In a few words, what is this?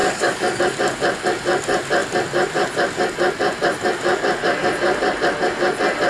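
model train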